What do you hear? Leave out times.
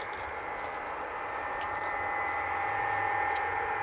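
Steady hiss with a constant high-pitched hum, a fluctuating low rumble of wind on the microphone, and a few faint light clicks.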